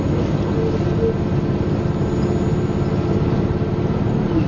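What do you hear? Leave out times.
Inside a KiHa 261 series diesel express railcar running at speed: a steady diesel engine hum over the rumble of wheels on rail.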